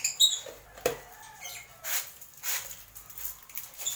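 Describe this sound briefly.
A metal spoon stirring a powdered vitamin and dextrose mix in a plastic jar, clicking and scraping rapidly against its sides.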